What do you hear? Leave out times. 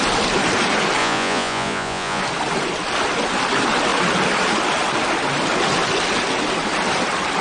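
Small waves washing onto a pebble beach.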